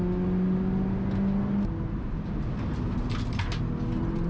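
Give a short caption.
BMW E46 engine heard from inside the cabin under hard track driving.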